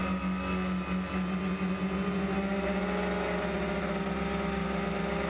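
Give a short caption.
DJI Phantom quadcopter's electric motors and propellers in flight, heard from the camera mounted on the drone.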